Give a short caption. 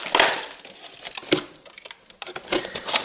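Cardboard and plastic packaging rustling and crinkling as a toy robot is worked out of its box, with irregular clicks and knocks of plastic against cardboard.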